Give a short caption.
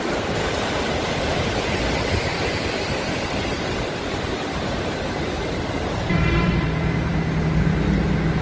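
Steady rush of a fast mountain river over stones, mixed with road traffic.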